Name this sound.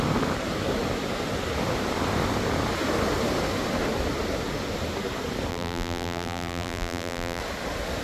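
surf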